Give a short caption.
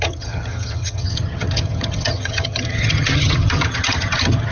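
A steel bar clicking and scraping irregularly against the copper end windings of a large generator stator as a hole is worked through them.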